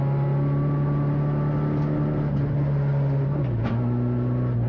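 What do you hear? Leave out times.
Peugeot 208 R2 rally car's 1.6-litre four-cylinder engine heard from inside the cabin.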